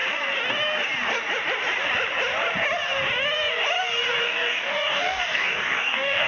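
Several small nitro glow engines of 1:10 RC touring cars, revving up and down as they race. Many high-pitched engine notes overlap, each rising and falling as the cars accelerate and brake.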